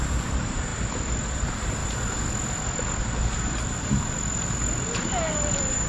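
A steady high-pitched insect trill, typical of crickets, over a low background rumble, with a faint short falling whistle about five seconds in.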